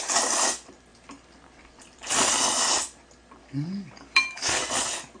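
Jjajang instant noodles being slurped from chopsticks in three long draws. Between the second and third draw there is a short hum and a single ringing clink.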